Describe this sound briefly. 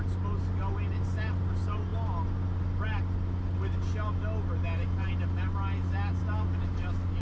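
Cabover semi-truck heard from inside the cab while cruising at highway speed: a loud, steady, low engine drone with an even hum.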